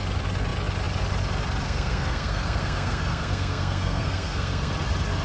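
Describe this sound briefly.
Truck engine idling steadily, a low even drone with no revving or breaks.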